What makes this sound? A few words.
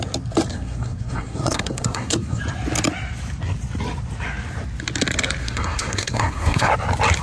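dog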